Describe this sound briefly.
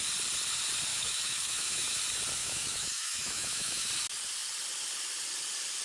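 Spindle sanding drum running, with a steady hiss as a thin strip of wood is pressed against it and its edges are sanded to shape.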